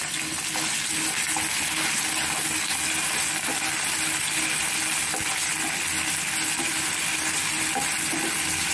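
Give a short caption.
Chopped onions sizzling steadily in hot oil in a pan while a wooden spatula stirs them, with a few light taps and scrapes of the spatula on the pan.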